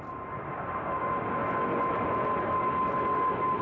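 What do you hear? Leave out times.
The two GE90 turbofans of a Boeing 777-200ER, running at climb power as the airliner passes overhead just after takeoff.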